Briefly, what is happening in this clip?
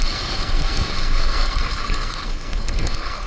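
Mountain bike descending a dirt jump trail at speed.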